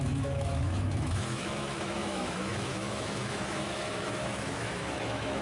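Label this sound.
drag car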